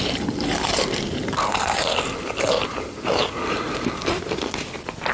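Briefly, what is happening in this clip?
Crunchy biting and chewing of food, a string of irregular crackling bites.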